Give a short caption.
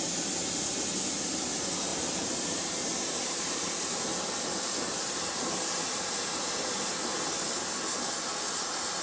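Oxy-acetylene torch with a rosebud heating tip, its flame burning with a steady hiss while heating steel. The hiss grows slowly louder.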